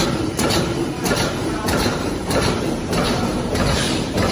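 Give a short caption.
Automatic bag-making machine running.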